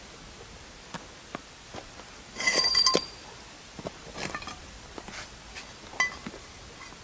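A metal bar striking hard, stony ground: a quick run of ringing metallic clinks about two and a half seconds in, then scattered lighter clicks and knocks.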